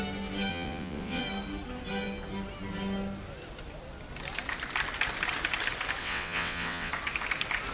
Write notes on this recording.
cityscapes, recorded summer 2007, nearfield stereo recordings, international city scapes - social ambiences and topographic field recordings